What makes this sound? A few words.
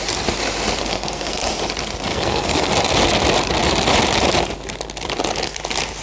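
plastic bag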